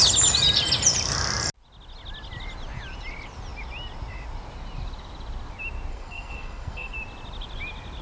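Birds singing outdoors: fast, high trilling songs for about two seconds, then an abrupt cut to a much fainter background of scattered chirps and a thin high trill.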